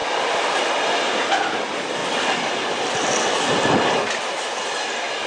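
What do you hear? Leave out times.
Intermodal container flat wagons of a freight train rolling past at speed. The steady rush of wheels on rail is broken by repeated clicks and clacks as the wheels pass over the track.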